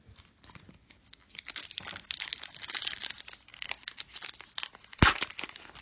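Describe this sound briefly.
Foil wrapper of a Donruss Optic basketball card pack being crinkled and torn open by hand.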